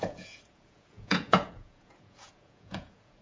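Kitchen knife scoring a king oyster mushroom on a wooden cutting board, the blade knocking on the board in a handful of sharp taps. The loudest are two close knocks a little under one and a half seconds in.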